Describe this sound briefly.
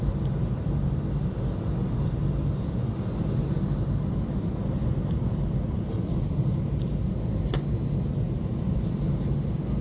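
Cabin noise of an Airbus A320 taxiing, heard from a window seat beside the wing: its CFM56-5A1 engines running at low taxi power, giving a steady low rumble and hum that does not rise or fall.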